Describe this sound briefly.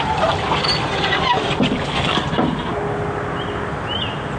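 Water swirling and dripping around a paddled canoe.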